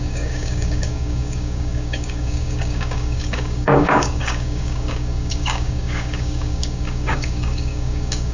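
Ceramic mug set down on a table: two quick knocks about four seconds in, with faint small clicks and a steady low hum.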